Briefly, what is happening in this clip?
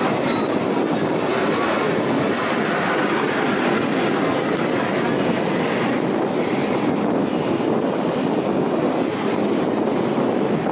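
Hong Kong double-decker electric tram running along street rails, heard on board: a steady rumble and rattle of its wheels on the track.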